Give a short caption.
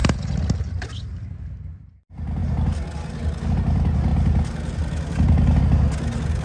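Harley-Davidson V-twin motorcycle exhaust, a deep low rumble rising and falling with the throttle.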